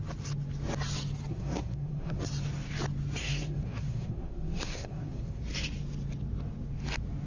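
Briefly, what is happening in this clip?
Paper slips being handled, in a series of short crisp rustles and crinkles.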